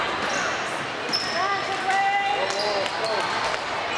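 Volleyballs bouncing on a hardwood gym floor, a run of short knocks echoing in a large hall, with players' voices calling out in the middle.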